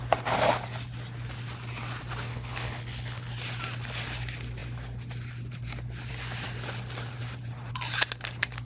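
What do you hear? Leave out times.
Small handling noises of a fountain pen being taken apart and its nib wiped in a paper tissue: light clicks and taps with bursts of tissue crinkling.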